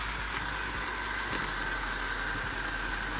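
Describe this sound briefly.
Electric hand mixer running at medium speed with a steady whine, beating egg whites and sugar for French meringue.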